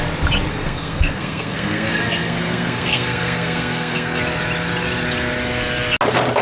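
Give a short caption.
A steady low drone with several held tones that shift slowly in pitch.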